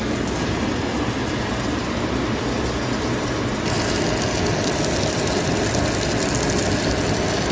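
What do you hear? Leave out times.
Grouper fillets and spinach sizzling in butter in a frying pan.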